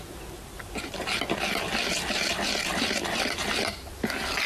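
Steel spoon stirring thick, wet idli batter in a stainless steel bowl: a faint, soft scraping with several light clicks of the spoon against the bowl.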